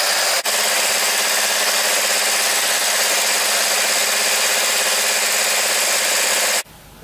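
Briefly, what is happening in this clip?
Electric hand blender fitted with a whisk attachment running steadily as it whips heavy cream in a plastic beaker.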